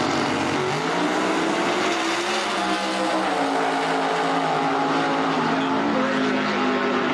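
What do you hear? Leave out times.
Two Pro Outlaw 632 drag cars' big-block V8s running at the starting line.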